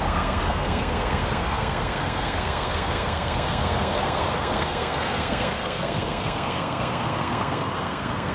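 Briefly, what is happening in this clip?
Central Railroad of New Jersey No. 113, a 0-6-0 steam locomotive, and its train heard at a distance as a steady rushing rumble with no clear beat.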